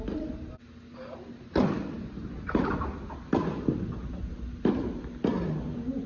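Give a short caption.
Tennis rally on an indoor hard court.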